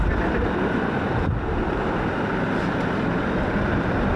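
Wind buffeting the microphone: a steady rushing noise with heavy low rumble.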